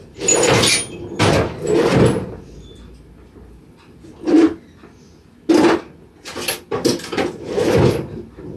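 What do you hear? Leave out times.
Irregular knocks, clatters and rustling from things being handled close to a covered microphone.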